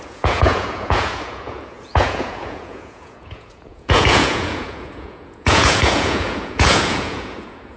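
Shotguns firing at driven ducks: about seven sharp shots in eight seconds, some in quick pairs, each dying away over a second or so.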